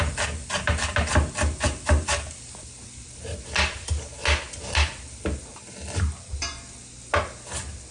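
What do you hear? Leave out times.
Shredded red cabbage sizzling in hot oil in a pot as it is stirred with a wooden spatula.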